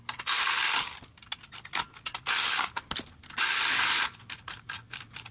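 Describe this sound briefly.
Hand ratchet on a long extension clicking as bolts are run in: bursts of fast, dense ratcheting broken by slower single clicks.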